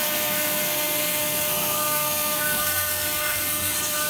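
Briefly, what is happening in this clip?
Spindle of a home-built wood CNC router running with a steady high whine while the bit cuts letter outlines out of an MDF sheet, with cutting hiss underneath.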